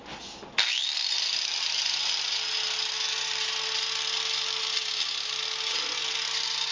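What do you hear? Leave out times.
Drill Master corded 4-1/2 in angle grinder switched on and run steadily, grinding a metal piece held in a vise.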